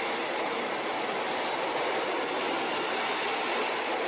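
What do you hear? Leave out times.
Freight train of tank wagons passing close at speed.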